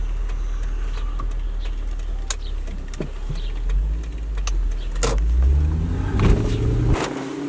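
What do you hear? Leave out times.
Lexus SC430's 4.3-litre V8 fitted with an Injen short ram intake, heard from the open-top cabin while driving. The engine runs at a steady drone.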